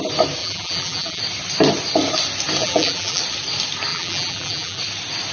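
Vadagam frying in hot oil in a kadai: a steady sizzle, with a few brief louder pops in the first half.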